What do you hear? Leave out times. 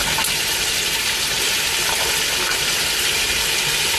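Meat frying in hot fat in a large aluminium cooking pot over a wood fire, a steady sizzle.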